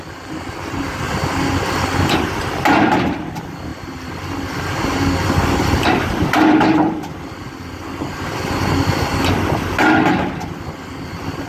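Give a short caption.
A 16-ton pile hammer driving a steel pile casing.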